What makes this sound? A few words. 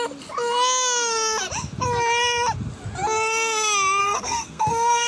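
baby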